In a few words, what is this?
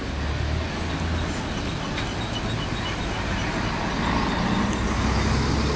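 bus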